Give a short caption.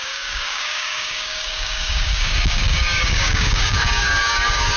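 Angle grinder grinding a tack weld off sheet steel, its motor whine dipping under load.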